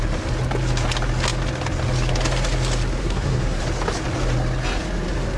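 Land Rover Defender 90's 300Tdi four-cylinder turbodiesel running steadily, heard from inside the cabin, with a few sharp knocks over the engine drone.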